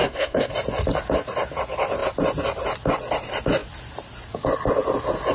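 Green colored pencil scratching faintly on paper in short, quick strokes while drawing grass blades. There is a brief pause about three and a half seconds in.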